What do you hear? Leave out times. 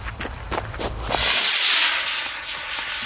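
Footsteps crunching on gravel as someone runs off.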